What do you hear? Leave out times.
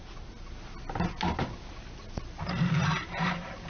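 Hard plastic toy parts clicking and clattering as a vintage Thunderbird 2 toy and its pod are handled.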